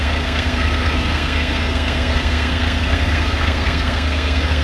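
Semi truck's diesel engine running at a steady low idle, heard from inside the cab, as the truck creeps backward into a parking spot.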